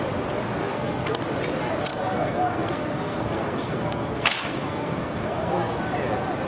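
Crowd murmur: indistinct voices of people talking over a steady hum of street noise, with one sharp click about four seconds in.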